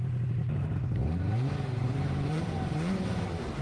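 An old snowmobile engine running under load in deep snow. It sags about a second in, then revs up twice and falls back, as if the throttle is being worked to keep it from stalling.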